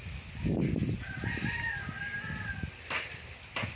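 A rooster crowing once, a drawn-out call of about a second and a half. It follows a low thump near the start, and two sharp clicks come near the end.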